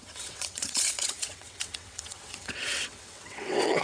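Foil wrapper of a baseball card pack being pulled and torn open by hand, with scattered crinkles and crackles and a louder rip about three seconds in; the wrapper is stubborn to open.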